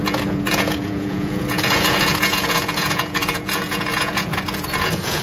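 Push-button ice dispenser running with a steady hum while ice cubes clatter into a plastic cup; the hum stops about four and a half seconds in, as the cup fills.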